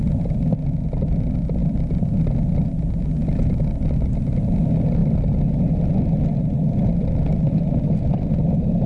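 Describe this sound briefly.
Model train rolling along the track, heard as a steady rumble of wheels on rail and running gear from a camera riding on the train.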